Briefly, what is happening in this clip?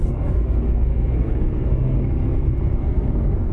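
Ford Transit Custom van driving at road speed, heard from inside the cabin: a steady low engine and tyre rumble.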